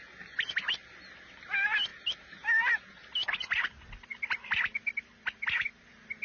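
Quail calling: a run of short, sharp chirps at irregular intervals, some in quick doubled notes.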